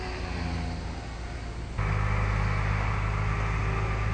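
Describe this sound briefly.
MSH Mini Protos RC helicopter in flight, its rotor blades and electric drive giving a steady whine with a low hum.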